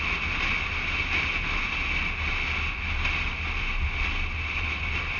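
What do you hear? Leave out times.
Steady rush of wind and tyre noise over a low rumble from a car driving along a paved road, picked up by a camera mounted on the outside of the car.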